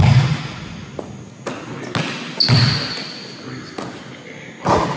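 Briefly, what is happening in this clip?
Basketball dribbled on a plastic tile gym floor, each bounce echoing in a large hall. A few single bounces come first.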